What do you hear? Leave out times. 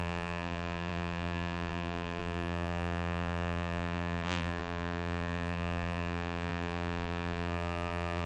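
Kubota compact tractor's diesel engine running at a steady speed.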